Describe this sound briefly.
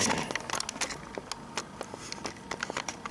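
Handling noise from a hand-held camera being turned around and moved: scattered small clicks and crackles.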